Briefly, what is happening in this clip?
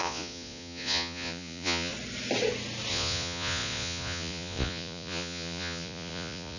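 A metal spatula scraping and clicking against an aluminium kadai as spiced curry masala is stirred and fried, with the masala sizzling in the hot oil. A steady low hum runs underneath.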